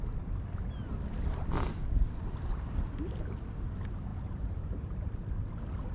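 Wind buffeting the microphone and small waves lapping against a fishing kayak's hull, with a brief hiss about one and a half seconds in.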